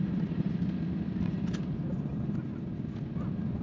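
Steady low hum inside a jet airliner's cabin as it taxis, its engines at idle thrust.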